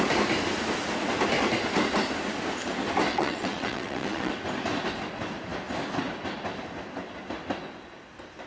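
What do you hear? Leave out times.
Seibu 2000 series electric train departing and accelerating past.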